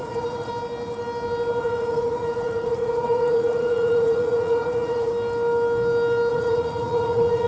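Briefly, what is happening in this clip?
ASC T-121 outdoor warning siren sounding its steady Alert tone during a test: one held pitch that swells and eases slowly in loudness.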